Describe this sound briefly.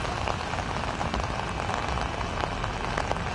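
Heavy rain falling on a wet street: a steady hiss dotted with many small drop ticks.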